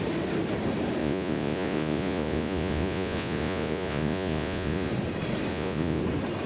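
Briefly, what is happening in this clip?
Loud, steady rumble and clatter of a freight train's covered hopper and tank cars rolling past close by, steel wheels running on the rails.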